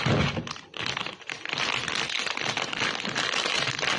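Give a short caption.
Crinkly plastic snack packet of Mamee noodle snack being handled.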